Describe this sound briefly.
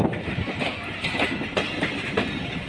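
Pakistan Railways passenger coaches running past close by, the wheels clattering over rail joints in a dense, irregular run of clicks over a continuous rumble and a steady high hiss from wheels on rail.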